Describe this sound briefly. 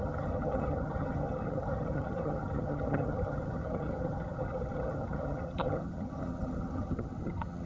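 Bicycle rolling along a concrete sidewalk, heard from a camera on the bike or rider.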